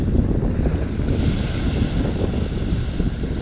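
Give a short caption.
Wind buffeting the microphone: a steady, dense low rumble throughout.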